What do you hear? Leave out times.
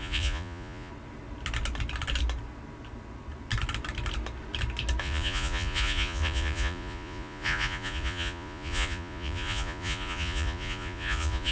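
Typing on a BM43 40% mechanical keyboard fitted with Ms Piggy switches.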